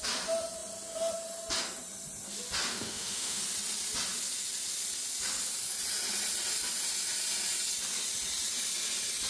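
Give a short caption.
Rack steam locomotive 411.106.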